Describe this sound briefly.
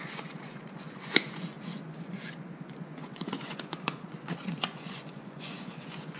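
Cardboard retail package being handled and pried open by hand: light paper rustling with scattered sharp clicks and taps.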